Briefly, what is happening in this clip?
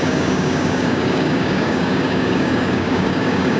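Heavy diesel engines of asphalt paving machinery running steadily, a constant low hum with a few held engine tones, while asphalt mix is fed into a paver's hopper.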